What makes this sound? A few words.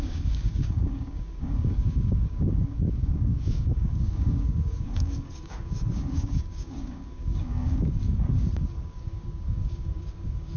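scraping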